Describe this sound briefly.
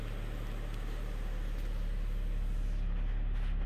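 2011 BMW 335i's 3.0-litre turbocharged inline-six idling steadily.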